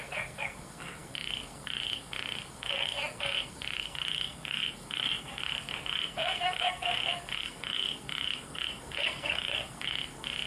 樹蛙亭, Puli Township - Frogs chirping
Sound of insects, Frogs chirping
Zoom H2n MS+XY
Nantou County, Puli Township, 桃米巷29-6號, 11 August 2015